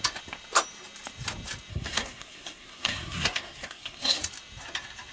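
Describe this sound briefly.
A trailer tongue jack being cranked with a metal tent stake as the handle: irregular metallic clicks and knocks as the stake turns in the jack, with a few low thumps.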